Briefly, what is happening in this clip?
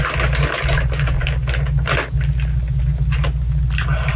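Doritos tortilla chips being chewed, with soft crunching and many small sharp clicks, and the plastic chip bag crinkling as a hand rummages in it, over a steady low hum.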